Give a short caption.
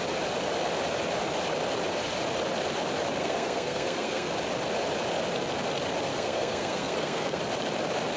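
Wind rushing over the microphone of a camera on a Triumph Street Triple's inline three-cylinder engine being ridden at road speed, heard as a steady roar.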